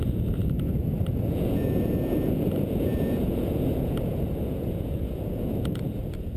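Wind rushing and buffeting on the microphone of a camera carried on a paraglider in flight, a steady low rumbling noise.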